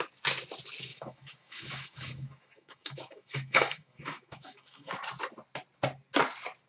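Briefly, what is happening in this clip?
Hockey card packs being torn open by hand: quick, irregular bursts of crinkling and ripping wrappers, with sharp clicks and rustles as the card stacks are handled.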